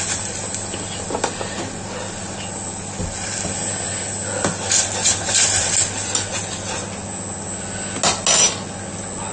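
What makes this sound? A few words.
cooking pot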